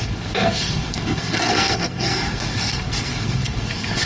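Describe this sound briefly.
Paper crafting sounds: orange paper cutouts handled with metal tweezers on a dot-grid journal page, giving short rubs, rustles and scrapes.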